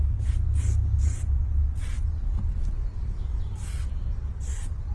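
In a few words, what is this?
spray can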